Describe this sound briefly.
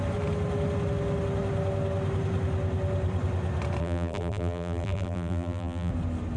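Isuzu Erga city bus heard from on board: the engine drone and a steady drivetrain whine while it drives, with a few sharp knocks.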